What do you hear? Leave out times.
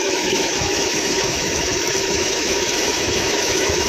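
Masala and gravy sizzling and bubbling in an aluminium cooking pot over a wood fire, a steady hiss.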